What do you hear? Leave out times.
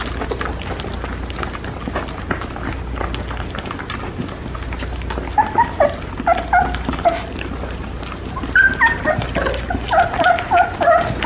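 Nearly four-week-old American bully puppies sucking and mouthing at a piece of raw chicken, with soft wet smacking and clicking.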